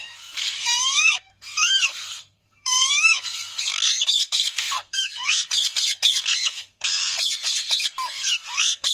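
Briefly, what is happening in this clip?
Lutino Indian ringneck parakeet chirping and squawking loudly in rapid runs of short rising-and-falling calls, broken by brief pauses.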